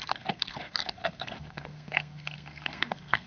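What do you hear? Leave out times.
A dog eating, chewing and crunching its food.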